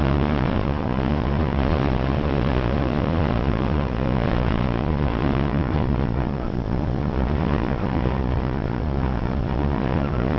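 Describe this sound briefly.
Wind buffeting the microphone and water rushing past a kite foil under way, a loud steady rush.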